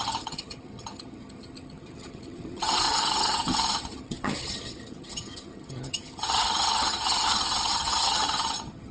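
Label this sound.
ratchet wrench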